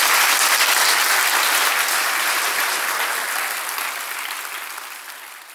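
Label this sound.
applause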